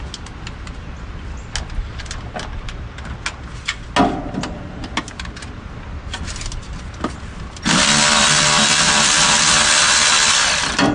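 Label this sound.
power drill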